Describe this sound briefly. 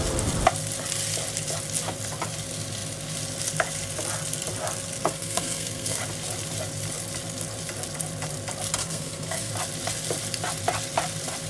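Egg fried rice sizzling in a nonstick frying pan while a spatula stirs and scrapes it.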